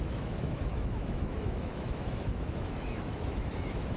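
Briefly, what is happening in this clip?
Wind buffeting the microphone over the steady wash of surf breaking on the beach.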